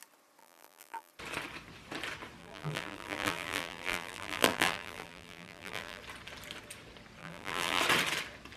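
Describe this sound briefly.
Aluminium folding laptop stand being adjusted by hand, its metal arms and hinges clicking and clinking in sharp knocks.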